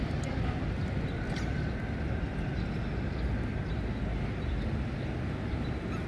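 Steady low background rumble, with no distinct sound standing out.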